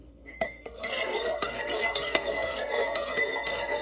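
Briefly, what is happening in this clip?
Metal spoon stirring coffee in a mug: rapid, continuous clinking with a ringing tone.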